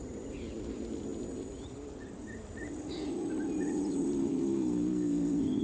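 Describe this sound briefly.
A young lion moaning in distress during a painful seizure.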